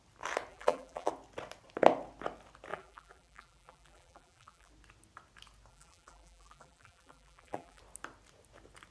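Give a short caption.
A dog chewing and crunching on cooked pork bones.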